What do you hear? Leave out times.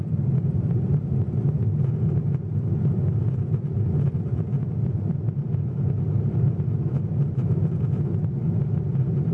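Steady low roar of a Boeing 777-300ER's cabin in the climb through about 25,000 ft: airflow over the fuselage mixed with the hum of its GE90-115B engines at climb power, unchanging throughout.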